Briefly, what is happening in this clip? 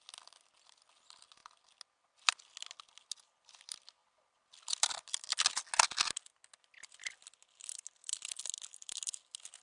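Plastic and cardboard toy packaging being torn open and crinkled as a doll is taken out of its box: two long spells of dense crackling rustle, with scattered small clicks and crinkles between them.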